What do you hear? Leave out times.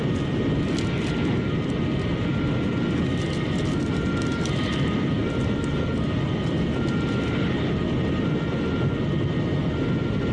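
Steady road and engine noise of a car cruising at motorway speed, heard from inside the cabin: an even low rumble that does not change.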